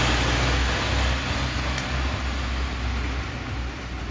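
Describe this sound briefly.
Road traffic.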